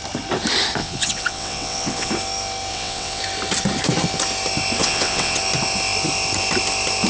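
Electric fishing reel's motor winding in line with a steady whine, starting about half a second in after a few knocks and clicks of handling.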